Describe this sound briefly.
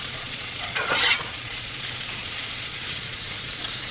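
Bacon and diced hash-brown potatoes sizzling as they fry in bacon grease in a skillet, with a spatula clicking and scraping against the pan as they are stirred.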